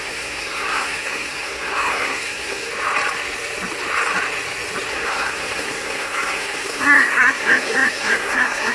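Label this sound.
duck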